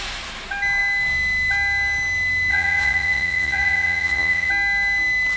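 Kia Sportage's in-cabin reverse parking-sensor warning: a beep about once a second, joined about half a second in by a continuous high tone, over the low steady drone of the engine running with the A6MF1 automatic transmission in reverse.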